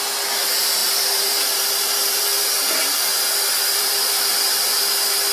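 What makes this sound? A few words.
wet/dry vacuum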